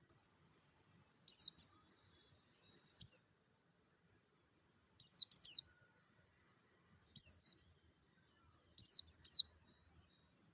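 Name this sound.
white-eye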